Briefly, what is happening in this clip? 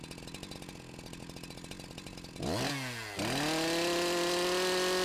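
Zimani 372XP PRO two-stroke chainsaw idling.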